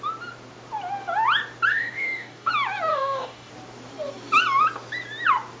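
Newborn Scottish Terrier puppies whimpering and squeaking: a string of high, wavering cries that slide up and down in pitch, with a short lull past the middle before more cries follow.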